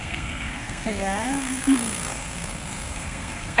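A steady low rumble and hiss of outdoor background noise. A voice sounds briefly about a second in, and a short knock and speech come at the very end.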